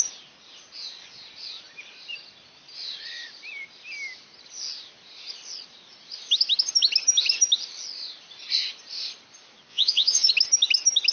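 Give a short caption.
European goldfinch singing.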